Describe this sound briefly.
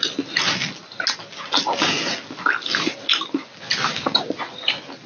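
A person eating a curried rohu fish head with bare hands: wet smacks and crackling clicks as fingers break the head apart and mix it on the plate, along with chewing and lip smacks.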